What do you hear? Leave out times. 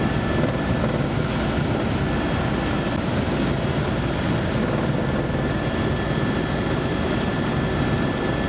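Helicopter cabin noise in flight: the rotor and engine make a loud, steady drone with a thin, unchanging high whine on top, heard from inside the cabin.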